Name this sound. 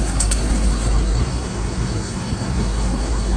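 keyboard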